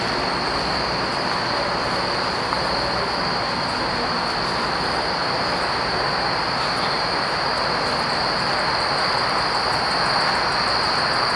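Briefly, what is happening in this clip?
Idling diesel engines of parked semi trucks: a steady low rumble with an even hum, and a steady high-pitched tone above it.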